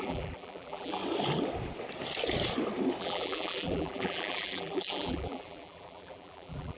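Irregular water splashing and sloshing in the river, with two sharp clicks, the louder one near the end of the splashing.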